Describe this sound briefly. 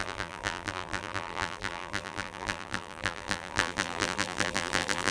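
Antique steam traction engine running as it drives, with a rapid, even beat from the engine throughout.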